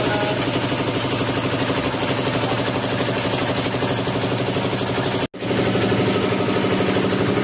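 An engine idling steadily with a fast, even pulse. It drops out for a split second just past halfway, then carries on unchanged.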